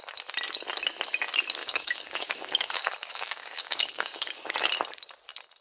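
Rapid clattering of many small dominoes toppling one after another in a chain, a dense run of sharp clicks that thins out and fades near the end.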